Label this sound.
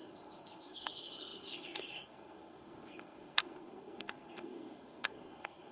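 bird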